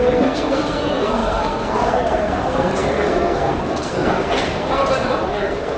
Allahabad Station
Ambiance gare centrale de Allahabad
Uttar Pradesh, India